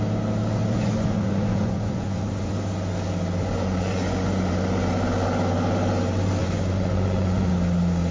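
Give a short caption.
A straight-piped 6.7L Cummins turbo-diesel inline-six with a 5-inch side-exit exhaust, pulling the truck uphill with a steady, loud drone.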